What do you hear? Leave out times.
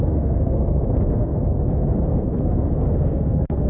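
Jeep Wrangler JK driving over soft desert sand, heard mostly as a heavy, steady rumble of wind buffeting its side-mounted camera with engine and tyre noise beneath.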